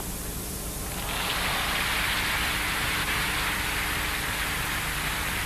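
Tennis crowd applauding at the end of a point. The clapping swells in about a second in and keeps on steadily.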